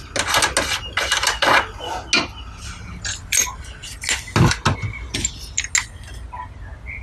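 Irregular clicks and light metallic clinks of a hand driver being handled and fitted into the brass service valve of a split-system air conditioner's outdoor unit, ready to open the valve.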